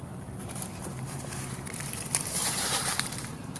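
Dry leaf litter crunching and crackling underfoot, starting about half a second in and loudest past the middle.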